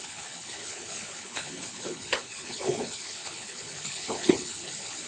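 Thick spinach curry cooking on high heat in a steel pot: faint, irregular pops and ticks over a low hiss as the leftover water in the spinach cooks off.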